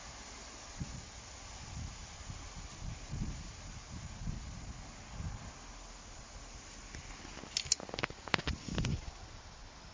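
Wind buffeting the phone's microphone in low, uneven rumbling gusts. A few sharp clicks near the end, from the phone being handled.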